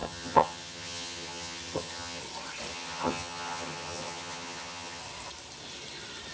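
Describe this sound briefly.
Minced garlic sizzling in a frying pan while a wooden spoon stirs it.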